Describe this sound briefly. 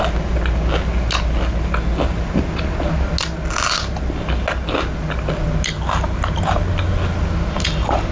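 Close-miked chewing and biting of crispy deep-fried rohu fish.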